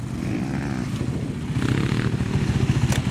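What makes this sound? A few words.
ATV engine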